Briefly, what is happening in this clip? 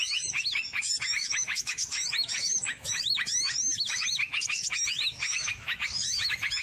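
A bird-trapping lure recording of small songbirds chirping fast and without a break, many high calls overlapping. The sound is loud and even throughout.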